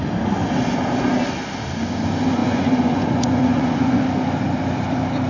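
Motorboat engine running loudly and steadily, with a held hum under the rush of water and wind.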